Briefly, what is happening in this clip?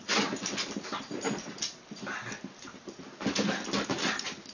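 A pug and a miniature pinscher scrambling after a laser dot: spells of scuffling paws and dog breathing noise, coming in three bursts.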